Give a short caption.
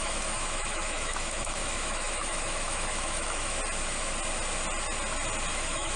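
Steady, faint hiss of background noise with no distinct sounds standing out.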